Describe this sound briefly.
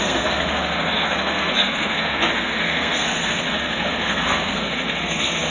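Steady road traffic on a wet street: cars and city buses passing.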